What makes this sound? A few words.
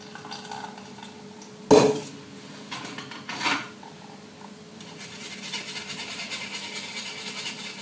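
spoon and sieve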